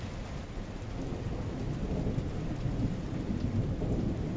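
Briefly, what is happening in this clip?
Steady rain splashing onto standing water.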